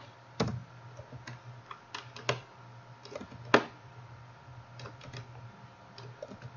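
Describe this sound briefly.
Scattered clicks and taps of a computer keyboard and mouse at irregular intervals. A few are louder.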